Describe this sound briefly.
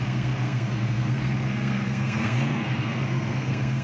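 Car engines running and revving, over a steady low hum.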